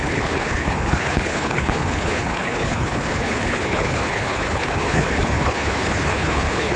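Steady hiss of falling rain, with a few sharp taps about one to one and a half seconds in.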